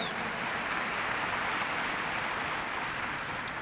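Audience applauding in a large hall, a steady even clatter that eases slightly toward the end.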